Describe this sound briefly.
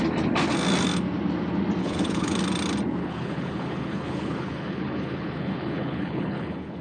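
A sailboat's cockpit sheet winch being cranked to trim in the jib sheet.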